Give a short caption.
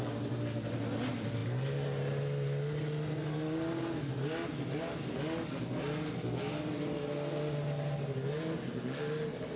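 Race car engine running at a loud steady idle.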